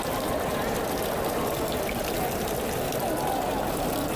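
Background hubbub of a large public gallery: a steady wash of noise with distant, indistinct voices.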